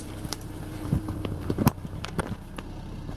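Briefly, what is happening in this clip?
Volkswagen 1.6-litre 8-valve BSE four-cylinder petrol engine idling steadily.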